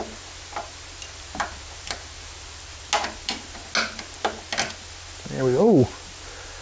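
Scattered light metallic clicks and ticks of a screwdriver and wrench working a stubborn screw on a steel footman loop mounted on a Willys MB jeep's body tub.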